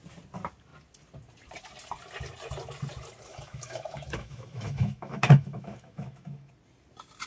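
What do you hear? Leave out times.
Plastic water jerrycans being handled: scattered knocks, clicks and scrapes.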